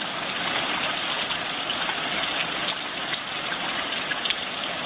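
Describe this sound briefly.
Steady rain falling on wet asphalt and puddles: an even hiss dotted with many small drop splashes.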